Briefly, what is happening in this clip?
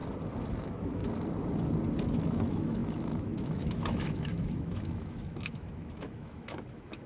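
Car driving, heard from inside the cabin.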